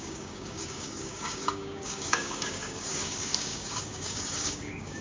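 Thin clear plastic wrapping crinkling and rustling as it is handled and pulled off a square glass container, with a couple of small clicks about one and a half seconds in.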